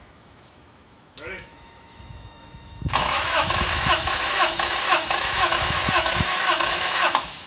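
Starter motor cranking the 1983 Toyota Tercel's 3A four-cylinder engine for about four seconds, with a regular pulse of compression strokes, during a compression test with a gauge screwed into a spark-plug hole. The cranking stops abruptly and the engine does not fire.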